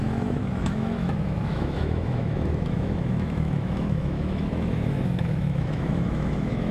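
Small motor scooter engine running steadily under load while pushing through deep floodwater, its pitch rising and falling a little, under a steady hiss of rain and splashing water.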